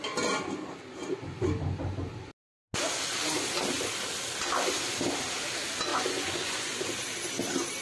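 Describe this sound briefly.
Radish, greens and bone pieces sizzling in an aluminium wok while a steel spoon stirs, scraping and knocking against the pan.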